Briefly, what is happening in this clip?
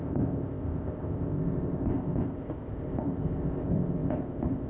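Chalk tapping and scraping on a blackboard as words are written.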